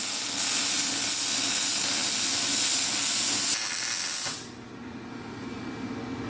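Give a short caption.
MIG welder arc welding steel tubing.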